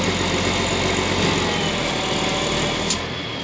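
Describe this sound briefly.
A stopped vehicle's engine idling.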